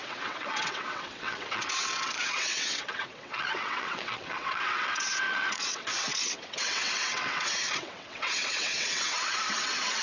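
Fishing reel being cranked to wind in a line that has no fish on it. The whirring of the reel comes in spells that stop and start with short pauses, over the rush of wind and water.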